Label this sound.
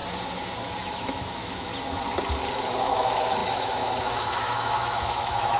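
outdoor ambience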